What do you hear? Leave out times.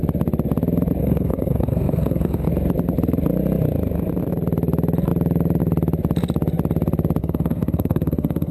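Yamaha WR450F enduro bike's four-stroke single-cylinder engine heard onboard, running under changing throttle, its note rising and falling as the rider rolls on and off.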